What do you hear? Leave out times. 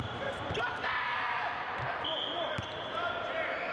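Basketball being dribbled and bouncing on a hardwood gym floor, with short high sneaker squeaks and players calling out and talking throughout.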